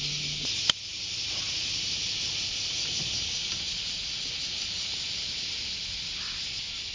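Steady, even high-pitched drone of a summer cicada chorus, with a single sharp click about half a second in.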